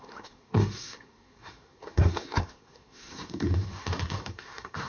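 Cardboard box being handled on a desk. It knocks against the surface twice, about a second in and just after two seconds, then scrapes and rustles in a quick run of strokes as the printed outer sleeve is worked along the inner box.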